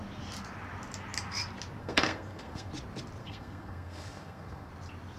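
Small clicks and taps of a glue bottle and wooden clothespins being handled on a wooden board, with one sharper click about two seconds in, over a low steady hum.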